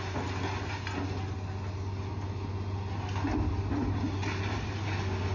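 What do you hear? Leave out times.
Liebherr 954 crawler excavator's engine running steadily while its hydraulic breaker hammers in spells of rapid blows.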